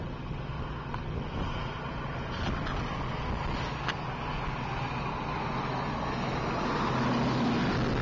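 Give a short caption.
Outboard motor of a center-console powerboat running at speed as it passes close by.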